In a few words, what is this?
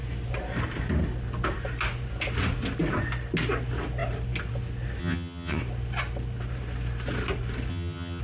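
refrigerator cleaning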